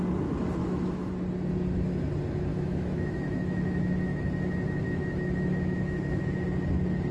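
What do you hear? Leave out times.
Electric commuter train running at a station: a steady rumble of wheels on rail under steady whining tones.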